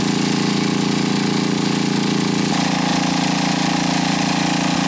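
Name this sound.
engine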